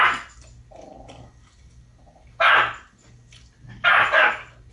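A dog barking: four short barks, one at the start, one about two and a half seconds in, and a quick pair near the end.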